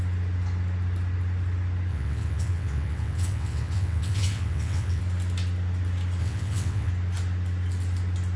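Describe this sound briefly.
Steady low hum throughout, with scattered light metallic clicks and taps as a piston and ring compressor are handled on a bare engine block.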